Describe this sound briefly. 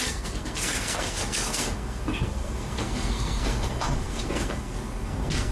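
A door opening and shutting and things being handled, heard away from the microphone.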